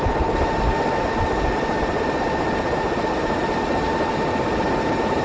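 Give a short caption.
Steady aircraft engine and airflow noise heard from aboard, with a constant high whine running through it.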